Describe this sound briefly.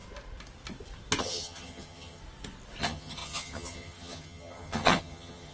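Scattered small clicks and taps of metal tweezers and fingers working on the plastic and metal parts of a partly dismantled Canon EOS 60D camera body.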